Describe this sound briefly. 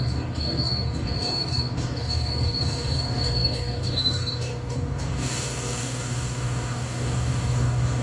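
Metra commuter train of bilevel gallery cars rolling past behind an EMD F40PH diesel locomotive, with a steady low engine drone and wheels clicking over the rail joints.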